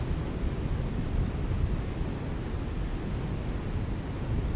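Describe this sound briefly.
Steady rushing noise, heaviest and most uneven in the low end: wind buffeting the microphone over the rush of water in the canyon below.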